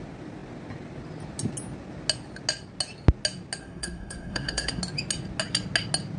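Metal spoon clinking against a glass jar and glass mixing bowl while liquid cake batter is emptied into the dry ingredients: a quick, uneven run of sharp glassy taps starting about a second in.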